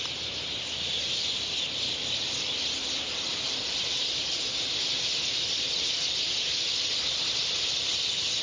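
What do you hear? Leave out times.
A huge flock of birds calling all at once, a dense, steady, high-pitched chorus.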